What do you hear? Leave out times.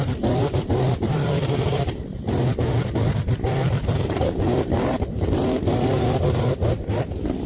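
The 43cc engine of a Hillstone pole hedge-trimmer multi-tool idling unevenly with the throttle released.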